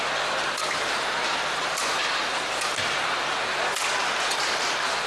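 Badminton rally: rackets striking a shuttlecock back and forth, about five sharp hits roughly a second apart, over the steady hum of an indoor arena.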